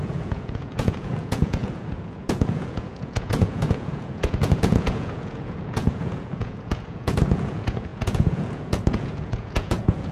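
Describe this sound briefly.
Night aerial fireworks display.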